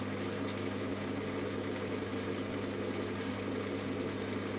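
Maximat metal lathe running steadily at about 240 rpm with a steady motor hum, a parting tool cutting into the spinning metal workpiece to part it off.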